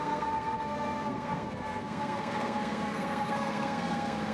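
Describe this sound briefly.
Fire apparatus diesel engines running.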